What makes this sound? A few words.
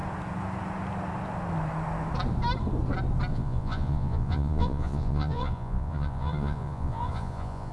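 birds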